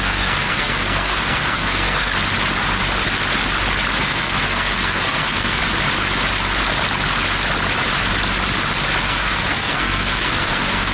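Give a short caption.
Water rushing and splashing along the hull of a sailboat motoring slowly through calm water, over the low, steady hum of its engine.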